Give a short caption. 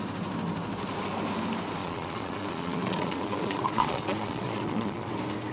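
Steady mechanical drone of a fishing boat's engine and hydraulic net hauler while a net is hauled aboard, with water splashing and dripping.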